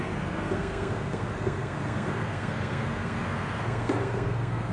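Steady background noise with a low hum, and one short click about four seconds in.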